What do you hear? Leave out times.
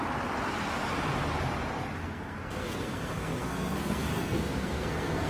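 Road traffic on a street: a steady wash of tyre and engine noise that swells several times as vehicles pass.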